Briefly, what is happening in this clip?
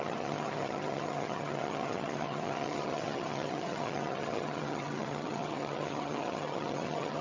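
Toilet-roll rewinder production line running.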